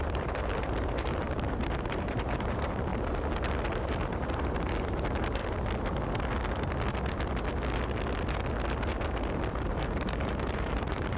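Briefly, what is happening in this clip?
Wind on the microphone of a Triton bass boat running at speed, with the outboard motor and the hull on the water underneath. The noise is loud and steady throughout, heaviest in a low rumble.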